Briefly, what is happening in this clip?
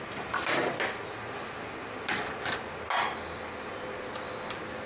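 Induction hob control panel beeping: two short high beeps.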